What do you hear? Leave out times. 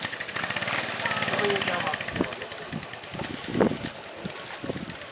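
Gusty wind buffeting the microphone in a snowstorm, with irregular low thumps, and people's voices in the background.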